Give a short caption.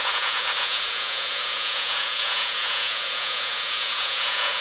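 Belt grinder running with a steady hiss while a small aluminium cam lever is held against the abrasive belt for rough shaping.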